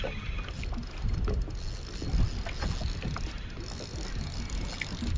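Wind and water against a small fishing boat, a steady low rumble, with scattered light clicks and knocks of rod-and-reel tackle being worked.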